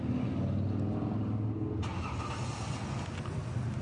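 A car engine running close by, with a rushing noise joining in about halfway through.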